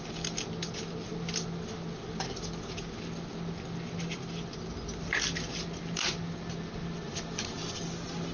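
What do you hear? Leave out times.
Trading cards being handled and set down with gloved hands.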